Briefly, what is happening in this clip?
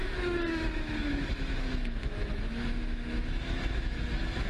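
Racing sidecar's engine heard onboard at high revs over a steady rushing hiss of wind at speed.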